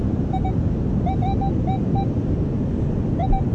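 Metal detector giving about seven short mid-pitched beeps, each with a slight upward chirp at its start, as it sounds on a coin target still in the dug hole. Steady surf and wind noise runs under it.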